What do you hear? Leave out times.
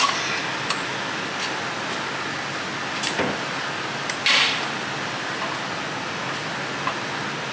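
Cordless drill spinning the pinion of a GM 10-bolt rear differential.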